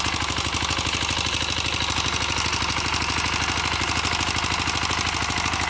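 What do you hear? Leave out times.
Rotary tiller engine running steadily while the tiller works the soil.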